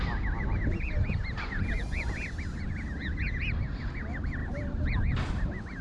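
Canada goose goslings peeping continuously in quick high arched peeps. A few short harsh calls come from the adult geese, the loudest about five seconds in, over a low rumble of wind on the microphone.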